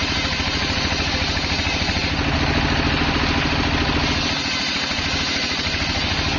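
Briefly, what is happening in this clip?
Single-cylinder stationary diesel engine running steadily, belt-driving a sawmill's circular saw blade.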